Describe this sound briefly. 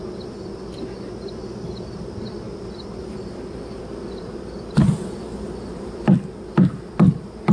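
Honey bees buzzing steadily around an opened hive, broken by runs of sharp knocks.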